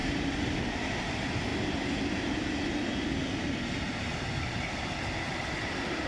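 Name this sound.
freight train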